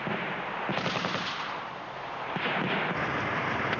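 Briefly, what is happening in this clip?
Heavy automatic gunfire: long, rapid bursts of shots that run almost without a break.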